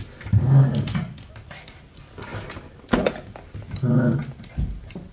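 Small dogs shifting about beside a person: scattered light clicks and rustling, with two short low hums, about half a second in and again about three and a half seconds in.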